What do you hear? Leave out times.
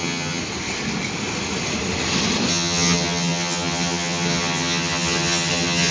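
Diesel railcar coming through a long railway tunnel, its engine and wheel rumble growing steadily louder from inside the tunnel.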